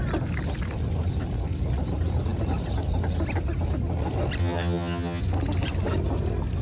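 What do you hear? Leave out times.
A flock of ducks calling on and around a pond.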